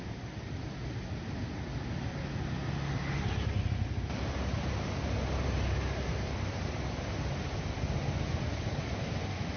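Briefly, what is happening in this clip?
Steady rush of river water flowing through and over a concrete river weir.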